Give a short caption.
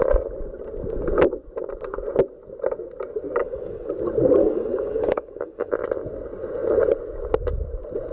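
Underwater sound picked up by a camera submerged in a swimming pool: a steady muffled wash of water noise, with scattered sharp clicks and knocks from underwater hockey sticks and the puck striking the pool floor.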